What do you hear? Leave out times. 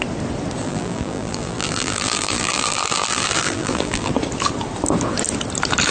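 A person biting into a crunchy gold-leaf-covered treat close to the microphone.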